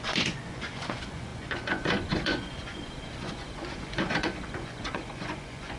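Light metallic clicks and rattles in a few short clusters, from the handbrake cable's clevis and lever at a Classic Mini's rear drum brake backplate being worked loose by hand.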